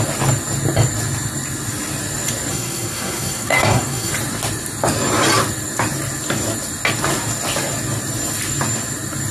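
Wooden spoon stirring thick tomato sauce in a frying pan, scraping and rubbing against the pan with scattered light clicks. There is one sharp knock of the spoon on the pan about four seconds in, the loudest sound, and a longer scrape just after.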